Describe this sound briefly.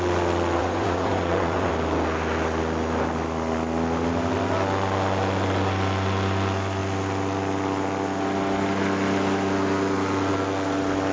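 Paramotor engine and propeller running steadily in flight.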